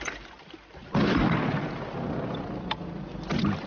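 Battle soundtrack of a night river crossing: a sudden loud crash about a second in, with a shout on top, then a lingering haze of noise that slowly dies away.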